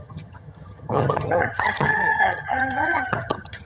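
A rooster crowing once, about a second in: a curving call that ends in long held notes lasting about two seconds. A few sharp knocks sound during the crow.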